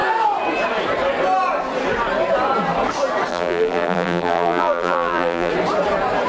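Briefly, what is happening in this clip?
Crowd chatter in a large hall: many spectators' voices talking and calling out over one another at a steady level.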